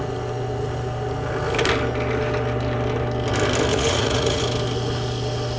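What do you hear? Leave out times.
Benchtop drill press running steadily while a Forstner bit bores a hole through PVC pipe.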